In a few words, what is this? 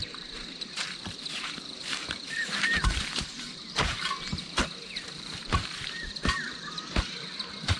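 hoe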